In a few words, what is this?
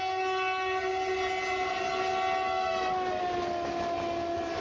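train horn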